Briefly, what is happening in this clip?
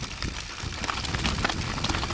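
Rocky Mountain 790 MSL mountain bike riding down a rocky dirt trail: tyres crunching over stones, with the bike rattling and knocking sharply over bumps.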